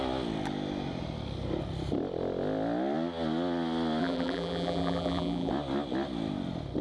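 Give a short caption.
Yamaha YZ250FX four-stroke single-cylinder dirt bike engine under hard riding, its pitch rising and falling again and again as the throttle is worked and the gears change.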